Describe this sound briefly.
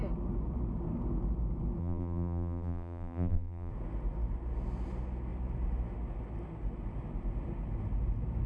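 Steady road and engine rumble inside a moving car's cabin.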